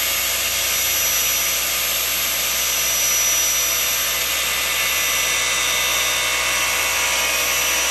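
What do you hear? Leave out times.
Graule ZS 170N pull-over circular saw running: the electric motor and large circular blade spinning at speed, a steady whine with several held tones over a constant hum.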